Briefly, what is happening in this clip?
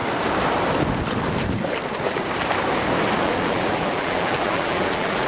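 Ocean surf breaking and washing up the beach, swelling and easing in long surges as each wave comes in.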